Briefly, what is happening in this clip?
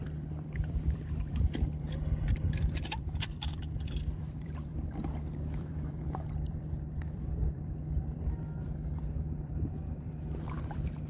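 Rubber boots wading through shallow seawater, sloshing and splashing with each step, over a steady low hum.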